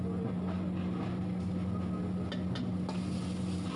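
A metal ladle knocking and scraping in a steel wok of frying meat over a steady low hum. About three seconds in, a loud hissing sizzle sets in as liquid hits the hot wok and throws up steam.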